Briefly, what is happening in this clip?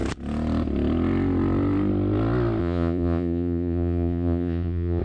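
Dirt bike engines revving up and easing off repeatedly, the pitch rising and falling.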